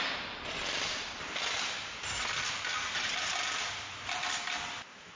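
Ratchet wrench clicking in about six short spells as the accessory bracket and alternator bolts are snugged down.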